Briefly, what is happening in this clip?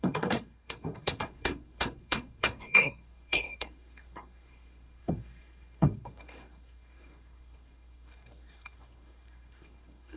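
Hammer blows on metal.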